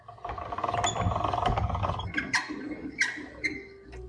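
Food-prep handling noises: a dense crackling rustle for about two seconds, then a few sharp clicks, with a low steady hum setting in near the end.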